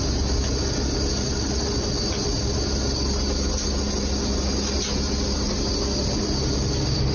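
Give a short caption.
Bizon combine harvester running at work, heard from inside the cab while it unloads grain through its auger into a trailer: a loud, steady mechanical din with a constant low engine hum.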